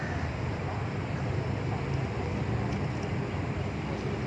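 Steady low rumble of road traffic mixed with wind buffeting the microphone, even in level throughout.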